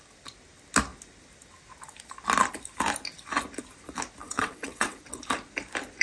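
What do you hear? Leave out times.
Close-miked biting and chewing of a dry, crumbly white chalk-like lump: irregular crisp crunches and crumbling cracks.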